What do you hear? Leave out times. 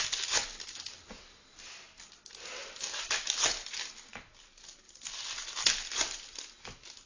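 Foil wrappers of 2019 Bowman's Best baseball card packs crinkling and tearing as the packs are torn open by hand, in irregular bursts with short quieter gaps between them.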